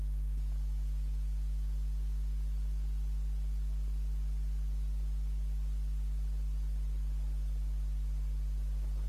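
Steady low electrical mains hum, with no other sound: the audio feed carries no programme here, only hum and faint hiss.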